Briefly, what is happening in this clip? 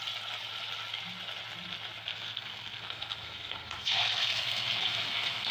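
Marinated chicken pieces sizzling as they go into hot sunflower oil to deep-fry.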